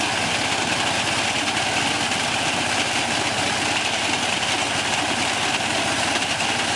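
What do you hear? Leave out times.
Tractor engine running steadily.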